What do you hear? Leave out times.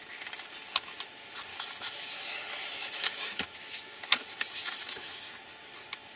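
A plastic RC car chassis being handled on a desk.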